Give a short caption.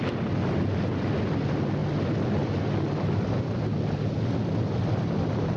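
Explosion of an underwater demolition charge blasting a reef, sending up a huge column of water: a loud, low, steady rumble that goes on without a break.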